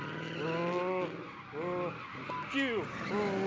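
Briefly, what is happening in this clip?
A car's engine held at high revs while its tyres screech, spinning donuts in tyre smoke, with people shouting around it.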